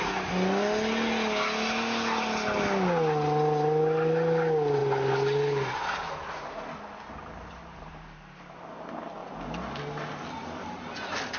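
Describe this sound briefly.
Infiniti G35 coupe's 3.5-litre V6 revving up and falling back again and again as the car spins its rear tyres and slides on snow.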